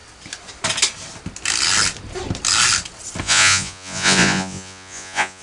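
Adhesive tape runner drawn across cardstock in about six short strokes, each a brief raspy swipe under half a second long.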